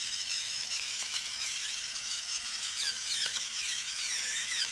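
Electric pepper mill grinding black peppercorns: a steady small-motor whir with a grinding rasp, running without a break.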